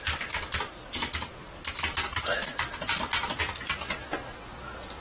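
Typing on a computer keyboard: a quick run of key clicks for about the first four seconds, then a few scattered clicks.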